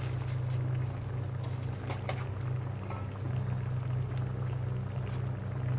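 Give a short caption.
Egg curry gravy bubbling and crackling as it simmers in a pan, over a steady low hum.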